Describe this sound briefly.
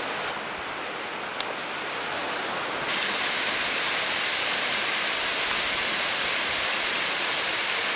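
Hiilawe Falls, a tall, thin waterfall, pouring down a cliff into its plunge pool: a steady rushing hiss.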